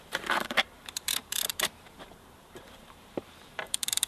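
Multiplier fishing reel's ratchet clicker ticking in quick runs as line is drawn off the spool while it is out of gear, with scattered knocks and taps as the rod is handled and laid down.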